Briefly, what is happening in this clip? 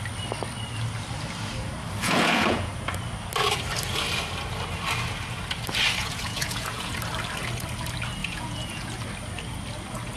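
Crawfish boil liquid pouring and dripping off a strainer scoop of boiled crawfish as it is lifted from the pot.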